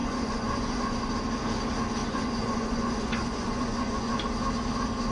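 Electric wood lathe running steadily with a long wooden workpiece, its motor giving a constant hum and a higher steady whine. Two faint ticks come in the middle.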